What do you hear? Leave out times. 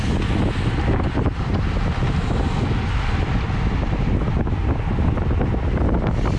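Steady wind noise on the microphone of a bike-mounted action camera riding at about 26 to 28 mph.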